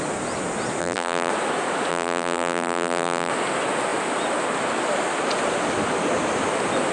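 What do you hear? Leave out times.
Steady rush of river water.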